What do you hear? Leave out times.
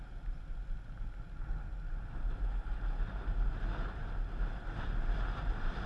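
A vehicle on the move.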